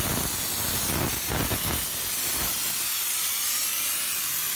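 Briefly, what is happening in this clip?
Steam jetting continuously from the trigger gun of a 12-bar LPG-fired steam car washer: a loud, steady hiss.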